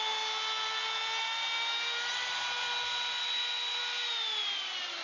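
Handheld router with a fluted roundover bit running free with a high whine, then winding down, its pitch falling steadily over the last couple of seconds.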